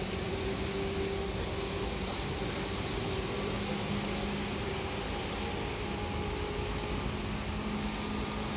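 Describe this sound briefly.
Seibu 2000 series electric train running, heard from inside the carriage: steady rolling and wheel noise under a low motor hum that steps up slightly in pitch a few times.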